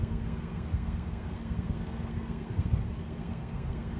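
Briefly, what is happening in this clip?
FSO Polonez heard from inside its cabin while cruising.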